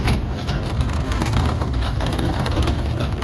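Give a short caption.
Steady rumble of street traffic.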